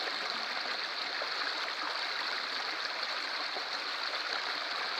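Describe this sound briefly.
Shallow rocky stream running over small cascades between stones.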